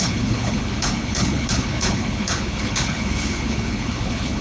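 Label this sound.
noodle strainer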